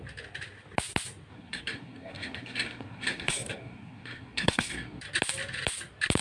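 Electric mosquito bat's charged mesh arcing to a tool held against it: about ten sharp, irregular snapping cracks, several in quick pairs. The sparking shows the repaired bat's high-voltage circuit is working.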